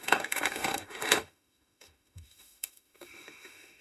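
Small plastic toy parts rattling and clicking quickly as they are handled, for about a second and a half, followed by a single sharp click and some soft shuffling.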